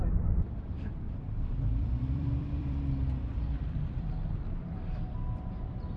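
Low rumble of a motor vehicle, louder for the first moment, with an engine note that rises and then falls about one and a half to two and a half seconds in.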